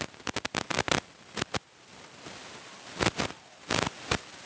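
Irregular sharp clicks and crackles, a quick cluster in the first two seconds and a few more after about three seconds, over a faint hiss.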